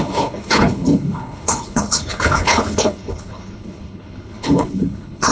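A utensil scraping and knocking against a metal mixing bowl as chopped seasoned vegetables are scooped out and dropped into an air fryer basket, in a string of irregular scrapes and clatters.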